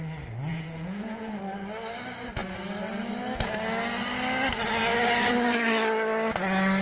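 Rally car engine at full throttle, revving up through the gears and growing louder as the car approaches. A sharp crack comes at each of four gearshifts.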